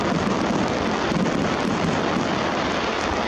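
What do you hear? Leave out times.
Japanese starmine fireworks barrage: aerial shells launching and bursting in rapid succession, a dense, unbroken mix of bangs and crackling.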